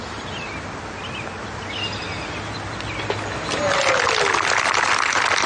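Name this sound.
applause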